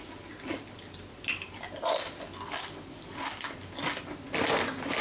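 A queso-dipped tortilla chip bitten and chewed close to the microphone: a run of crisp crunches, irregular and coming more often in the second half.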